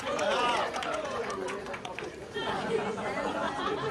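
Several people talking at once: overlapping chatter of voices, with no single clear speaker.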